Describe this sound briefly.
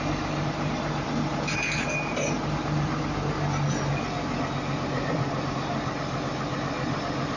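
XCMG mobile crane's diesel engine running steadily while it lowers a slung load.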